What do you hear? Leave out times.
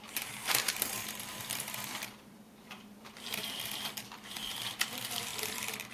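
Remote-control toy tank's small electric motor and gears whirring as it drives.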